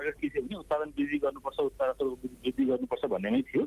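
Speech only: a person talking in Nepali, with a narrow, telephone-like sound.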